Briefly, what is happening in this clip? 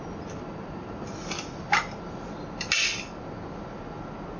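A bread maker's metal pan and hinged lid being handled: scattered clicks and clunks.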